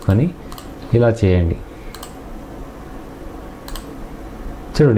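A few isolated sharp clicks from operating a computer, scattered through a pause between short bits of speech.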